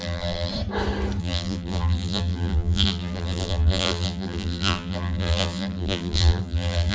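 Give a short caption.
Close-miked eating: crunchy bites into a crispy fried chicken drumstick and wet chewing, with many short crisp clicks, over a steady low hum.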